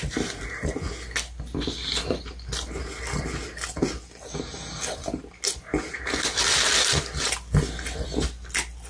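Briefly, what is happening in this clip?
A person chewing a bite of shawarma wrap, with irregular small wet mouth clicks and smacks.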